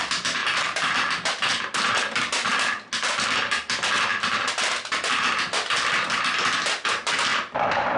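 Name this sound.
toy truck motor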